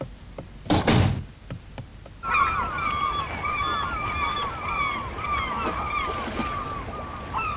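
A single thump about half a second in, then from about two and a half seconds in seagulls crying again and again in short rising-and-falling calls over a steady background hiss.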